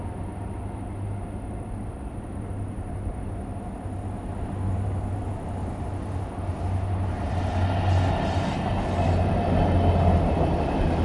Escher Wyss, Zürich, Sound and the City - Sound and the City #27
Schizophone Vielfalt widersprüchlicher Klänge: Tram, Zug, Flugzeug, Autos, Brunnen, Grillen... Der Ort zwischen Schrebergärten, Fragmenten des geplanten Parks, einer ins Nirgendwo führenden Fussgängerbrücke und Baustellen ist um diese Zeit menschenleer. Ein tiefer, elektrisch gefärbter Drone ist nicht ortbar, teilweise vielleicht von der vielbefahrenen Pfingstweidstrasse stammend. Grillen sowie ein isoliet dastehender Brunnen werden vom Fade-in und Fade-out eines Zuges (links), eines Trams (rechts) sowie eines Flugzeugs (oben) maskiert.
Art and the City: Paul McCarthy (Apple Tree Boy Apple Tree Girl, 2010)